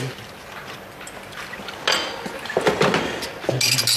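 Darts being pulled from a dartboard and handled, giving a few short clicks and clinks.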